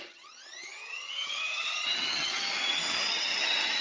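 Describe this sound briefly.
Tiernay TT10 gas turbine starting up on its first attempt.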